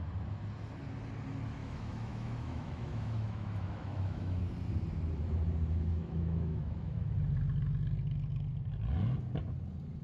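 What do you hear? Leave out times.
Sports-car engines driving past at low speed: a Nissan GT-R's twin-turbo V6 pulling away.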